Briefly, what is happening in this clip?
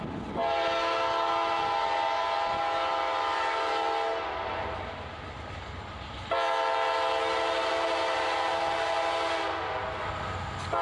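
CSX freight train: the lead diesel locomotive's multi-chime air horn blows the grade-crossing signal, long, long, short, long.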